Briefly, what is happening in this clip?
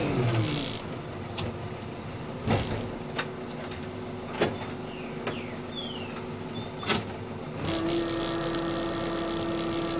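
Backhoe loader's diesel engine running as the backhoe digs.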